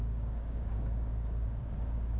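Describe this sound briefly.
MAN TGX truck cruising at motorway speed, heard from inside the cab: a steady low drone of engine and road noise with an even rumble over it.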